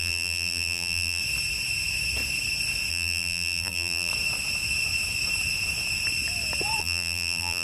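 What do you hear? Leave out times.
Young macaques giving short, soft squeaks now and then over a steady high-pitched insect drone, with occasional crackles of dry leaves as they move.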